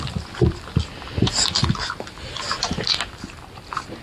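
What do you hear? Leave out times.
Three-week-old English Springer Spaniel puppies mouthing and nibbling at a person's hands and face: faint, scattered chewing and smacking noises with small clicks.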